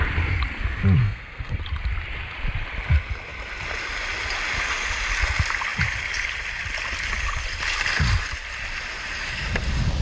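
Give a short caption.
Water sloshing and gurgling around the camera as a diver swims, with a few short low swooshes.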